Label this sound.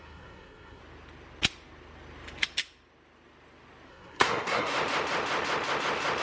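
pistol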